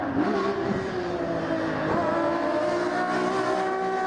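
Rally car engine held at high revs, a loud steady note that climbs slightly in pitch.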